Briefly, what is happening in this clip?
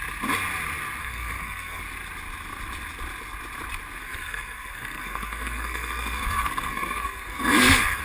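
ATV engine running steadily on a rough dirt trail, with wind rushing over the mounted camera's microphone. Several sharp knocks come at irregular intervals as the machine jolts over the trail.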